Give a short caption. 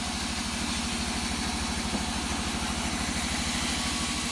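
Band saw running steadily while resawing old teak boards, with a constant machine hum.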